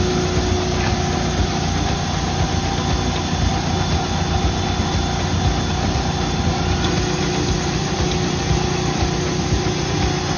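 An engine running steadily at idle, a low, even drone.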